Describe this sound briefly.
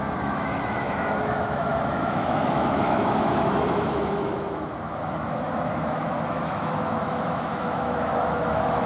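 Steady roar of motorway traffic, swelling and fading as vehicles pass.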